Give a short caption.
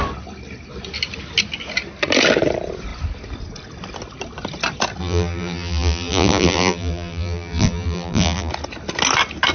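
Small toy cars knocking and clicking as they are handled and dropped.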